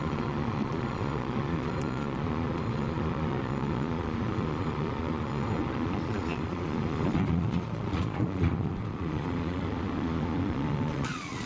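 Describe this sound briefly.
Volvo EC210B excavator's diesel engine and hydraulics working steadily as it digs frozen dirt and loads it into a dump truck, with clunks and thuds of dirt and rocks dropping into the truck's bed.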